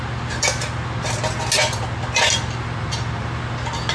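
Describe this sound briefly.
Metal scrap parts being handled and set down: a series of separate sharp clinks and clanks.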